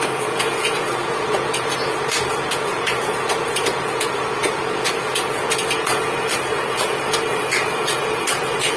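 Hands patting a ball of soft ragi (finger millet) dough flat between the palms to shape a roti: light, irregular pats about twice a second, a few of them louder. A steady hum runs underneath.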